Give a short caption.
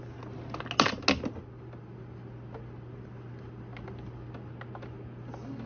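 A mug is set onto a Keurig single-serve coffee maker's drip tray, with small plastic and ceramic clicks and knocks.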